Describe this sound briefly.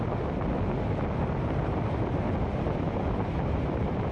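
Steady rush of car driving noise and wind buffeting the phone's microphone as the car moves through a road tunnel.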